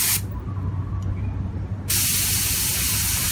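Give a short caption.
Gravity-feed air spray gun hissing as it sprays paint: a few short bursts first.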